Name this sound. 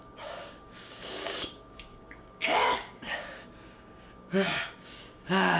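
human voice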